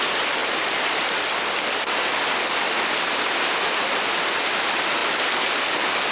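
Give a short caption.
Whitewater of a river rapid rushing steadily.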